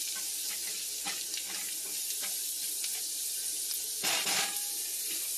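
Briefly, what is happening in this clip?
Diced vegetables sizzling in butter in a stainless steel skillet as they are stirred with a silicone spatula, with light scrapes and clicks against the pan.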